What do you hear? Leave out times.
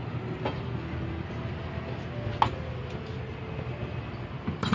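Steady low background rumble like street traffic, with a few sharp clicks and knocks from pliers and side cutters handling the tower fan's plastic housing and wiring.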